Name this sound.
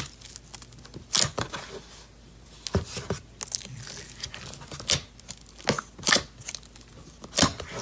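slime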